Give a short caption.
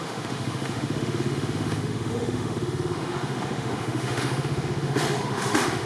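A motor engine running steadily at a constant pitch.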